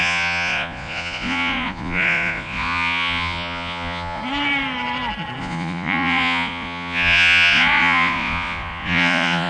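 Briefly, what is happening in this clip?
Large flock of sheep and lambs bleating, many calls overlapping, low bleats mixed with much higher-pitched ones.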